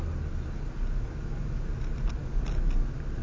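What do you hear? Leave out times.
Car interior noise while driving: a steady low rumble of engine and tyres, with a few short knocks and rattles here and there.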